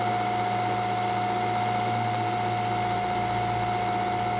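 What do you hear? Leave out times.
Multirotor drone's electric motors and propellers running with a steady whine, picked up by its own on-board camera.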